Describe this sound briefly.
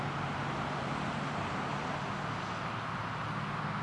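Steady low hum of a motor vehicle engine over a background hiss, slowly growing louder.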